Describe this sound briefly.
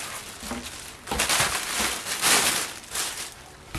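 Plastic air-pillow packing and plastic wrapping crinkling and rustling as they are handled and pulled out of a cardboard box.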